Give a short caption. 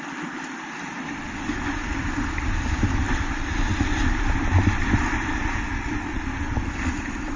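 Fast whitewater river rushing and splashing around a kayak, heard close up from the boat, with wind buffeting the microphone.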